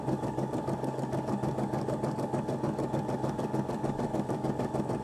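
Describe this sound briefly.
Brother M280D embroidery machine stitching out the next section of an embroidery design.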